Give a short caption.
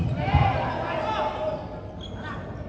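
A volleyball rally in a large indoor gym: the ball is served and struck with sharp slaps against a reverberant hall.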